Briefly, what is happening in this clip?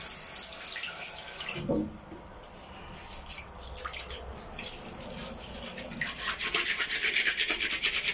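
Wet hands rubbing together briskly in three spells of quick scrubbing strokes.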